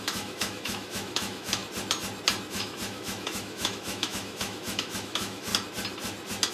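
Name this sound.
hammer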